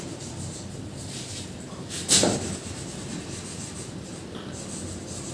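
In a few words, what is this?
marker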